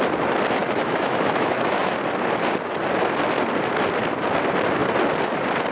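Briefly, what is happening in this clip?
Steady rush of road and wind noise from a car driving along a road.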